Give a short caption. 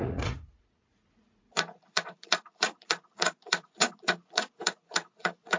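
Metal tool parts being handled during disassembly: scattered knocks and clunks, and two long runs of even, rapid metallic clicking.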